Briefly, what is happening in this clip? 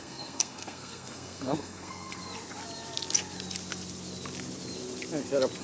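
Eating sounds from people eating by hand: scattered soft clicks and smacks of chewing and pulling meat apart.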